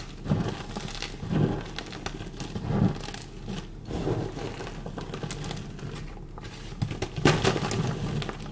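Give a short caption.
Dyed chalk blocks being bitten and chewed: irregular sharp crunches and crackles, with duller chewing thuds between them. The dye has made this chalk crunchy.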